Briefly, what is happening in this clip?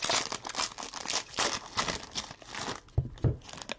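Plastic wrapper of a trading-card pack being torn open and crinkled, a rapid run of crackles.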